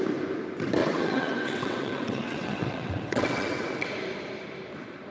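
Tennis ball struck or bounced on an indoor hard court: two sharp knocks, about a second and about three seconds in, over a steady background noise in the hall.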